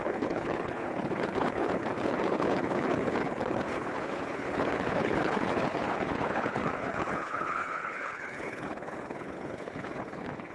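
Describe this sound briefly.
Go-kart engine running hard, heard close up from an onboard camera on the kart, with a dense crackly exhaust note.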